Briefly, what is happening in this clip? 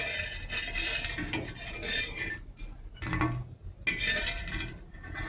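Steel spatula scraping across a tava as it slides under the dal vadas to lift them: two long scrapes.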